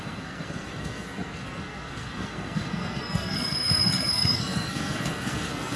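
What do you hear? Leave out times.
NJ Transit bi-level passenger coaches rolling past on the rails.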